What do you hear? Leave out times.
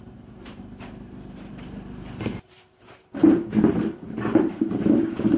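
Hands handling a plastic power socket box, wires and a meter.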